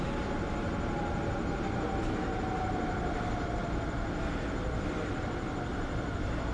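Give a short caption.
Metro train running, heard from inside the carriage: a steady low rumble and rolling noise.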